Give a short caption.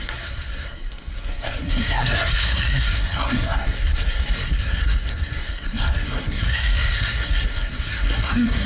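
Wind buffeting the microphone over water rushing and splashing along a rowing shell.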